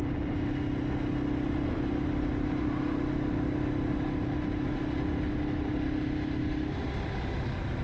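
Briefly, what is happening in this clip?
Yamaha TW200's air-cooled single-cylinder four-stroke engine running steadily while the bike is ridden on the road.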